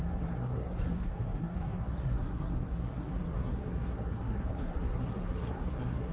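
Steady low hum of a renewed Hanshin 5500-series electric train standing still at a platform, heard from inside its cab, with a faint click about half a second in and brief faint high chirps around one and a half seconds in.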